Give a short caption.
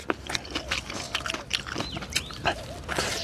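Close-up eating sounds of a man with a mouthful of spicy stir-fry: chewing and wet lip smacks.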